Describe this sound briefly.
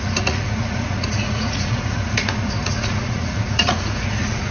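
Metal spoon stirring thick tomato and minced pork sauce in a stainless steel pan, with scattered sharp clicks as the spoon knocks and scrapes the pan. A steady low hum runs underneath.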